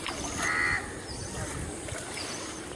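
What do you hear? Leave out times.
Water splashing and slapping around a seine net as it is hauled in toward a pond bank.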